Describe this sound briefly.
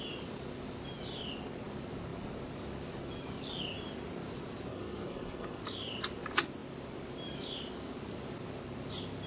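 Steady high trilling of crickets throughout.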